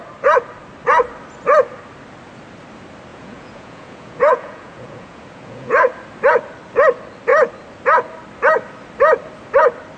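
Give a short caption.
Boar-hunting dog baying at a wild boar.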